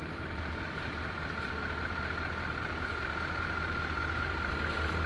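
Scania semi-truck's diesel engine running steadily at low revs as the truck rolls slowly, with a thin steady high tone above the low engine note.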